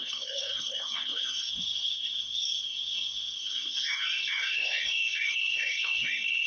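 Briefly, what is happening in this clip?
Steady high-pitched drone of tropical forest insects, several shrill tones held together.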